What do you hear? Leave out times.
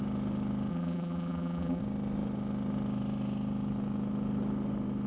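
2010 Polaris Sportsman 850 XP ATV's parallel-twin engine running loud and steady.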